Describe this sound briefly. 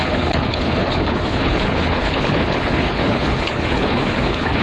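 Deutz-Fahr Agrotron tractor pulling a Kverneland reversible plough through a field: a steady engine drone under load mixed with the noise of soil being cut and turned over by the plough bodies, with scattered small clicks and knocks.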